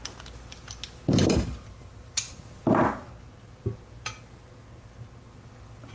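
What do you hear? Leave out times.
Light metal clinks and knocks from hand tools and engine parts as a water pump seal is fitted into a Yamaha YZ450 engine.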